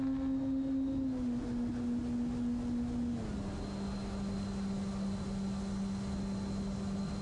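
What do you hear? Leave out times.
Radio-controlled model airplane's motor and propeller, heard from a camera on board.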